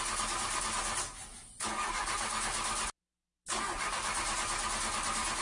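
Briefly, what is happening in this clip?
Car engine cranking over on its starter without catching, in steady spells.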